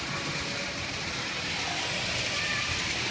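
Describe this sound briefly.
Steady low rumble and hiss of background noise.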